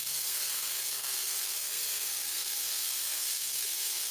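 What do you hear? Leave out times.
Plasma cutter torch cutting steel plate.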